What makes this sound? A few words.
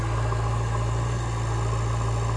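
diesel engine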